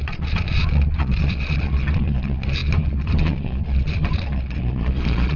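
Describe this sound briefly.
Miniature pony cart rolling over bumpy dirt pasture: a continuous low rumble from the wheels and many small rattles and knocks from the metal frame and shafts. Wind catches the microphone at times.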